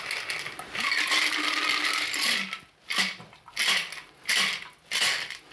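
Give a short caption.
Metal cocktail shaker with ice being poured out through a strainer and a fine-mesh sieve: ice rattling and liquid running in the tin.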